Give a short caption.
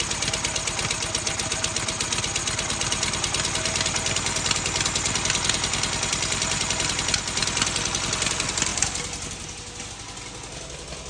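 Fiat 126p BIS's water-cooled two-cylinder engine running with a fast, even pulsing beat and something knocking in it, which the owner can't place.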